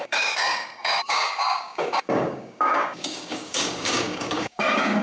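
Dishes, glasses and a stainless steel saucepan clinking and knocking as they are lifted out of a dishwasher's wire upper rack, a quick run of about a dozen clatters.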